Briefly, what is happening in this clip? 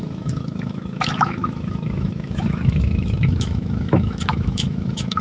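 Water sloshing and dripping, with scattered small splashes and clicks over a steady low rumble.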